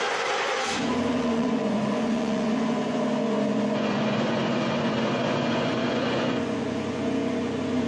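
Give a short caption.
Ford Edge engine starting.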